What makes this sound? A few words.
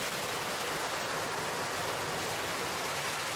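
sea waves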